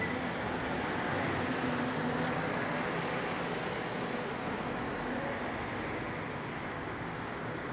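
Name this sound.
traffic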